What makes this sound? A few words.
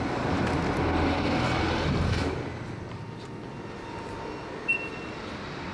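traffic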